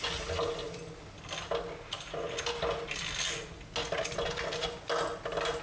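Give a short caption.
Hand-cranked eggbeater drill turning in uneven spurts, its gears whirring and clicking as the bit opens up the holes in a speaker crossover's circuit board.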